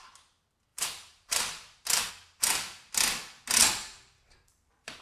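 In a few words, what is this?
hammer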